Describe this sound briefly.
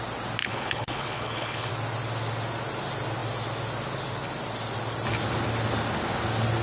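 Steady high-pitched chorus of crickets and other insects singing.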